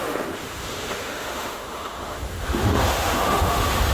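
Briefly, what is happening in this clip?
Wind buffeting the microphone in a low, gusty rumble.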